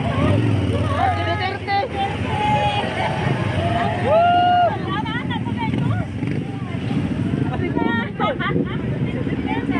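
Many people shouting and calling out over the low rumble of motorcycle engines, with one long drawn-out call about three and a half seconds in.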